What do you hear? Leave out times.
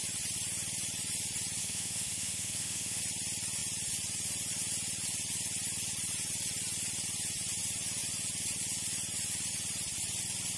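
Engine-driven water pump running steadily while it drains the pond, its motor drone mixed with a continuous hissing rush of water.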